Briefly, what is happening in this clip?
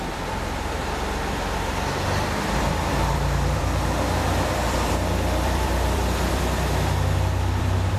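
KiHa 220 diesel railcar pulling away from a platform.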